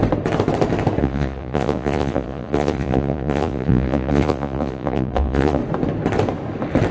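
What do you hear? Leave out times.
Fireworks going off in many places across a city at once: a dense, unbroken barrage of overlapping bangs and crackles, with rapid strings of reports.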